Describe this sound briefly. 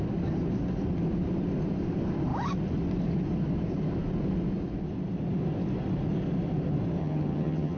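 Cabin noise of an Airbus A320 taxiing after landing: a steady low drone from the engines at idle and the rolling airliner.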